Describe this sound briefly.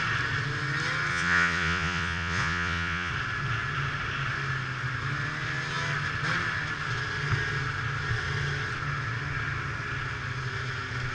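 Ski-Doo MX Z snowmobile's two-stroke engine running on the move, its pitch rising and falling as the throttle is worked, over a steady high rushing noise.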